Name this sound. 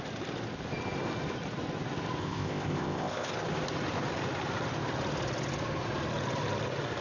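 race car engines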